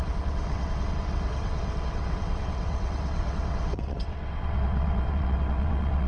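Case IH 7130 tractor's diesel engine running steadily close by, with a single sharp knock a little before halfway through. The engine gets a little louder from about two-thirds of the way in.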